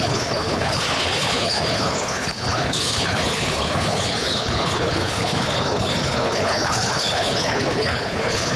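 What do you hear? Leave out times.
Basketball bouncing on a hardwood gym floor, under steady, unintelligible chatter of voices in a large, echoing hall.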